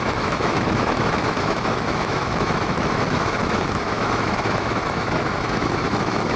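Steady rush of wind over the microphone while riding a motorcycle, with the Harley-Davidson Low Rider S's V-twin engine running underneath.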